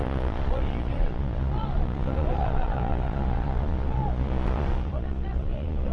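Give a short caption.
Steady loud rush of wind and engine noise inside a small jump plane's cabin with its door open, with voices calling out faintly over it.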